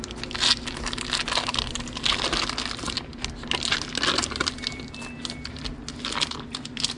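Foil wrapper of a block of cream cheese crinkling and crackling as it is peeled off and handled, a dense, irregular run of small crackles.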